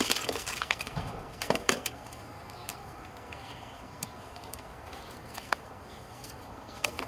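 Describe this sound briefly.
Hands pressing and firming soil around a plant in a plastic tub.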